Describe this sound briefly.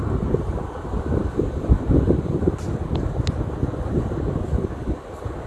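Wind buffeting the microphone.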